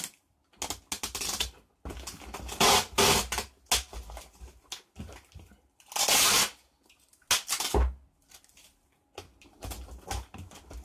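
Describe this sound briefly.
Packing tape pulled off the roll again and again in loud rasping strips, about eight pulls, with rustling as it is smoothed onto a cardboard box and a few dull thumps on the box.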